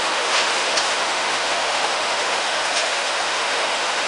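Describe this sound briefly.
Steady hiss of rain falling, with a few sharp clicks and taps scattered through it.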